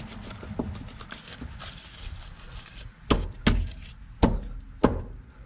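Loose upper control arm in a 2001 Honda Accord's front suspension clunking as it is rocked by hand: faint ticks at first, then several sharp metal-on-metal knocks about half a second apart in the second half. The play is in a worn control-arm bushing, which the mechanic believes causes the popping on acceleration and braking.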